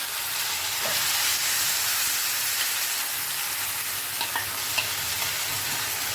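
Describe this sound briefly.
Marinated chicken sizzling in hot oil in a nonstick kadai. The sizzle starts suddenly as the chicken goes into the oil and holds steady.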